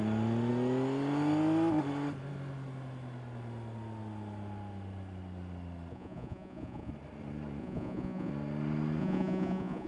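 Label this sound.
motorcycle engine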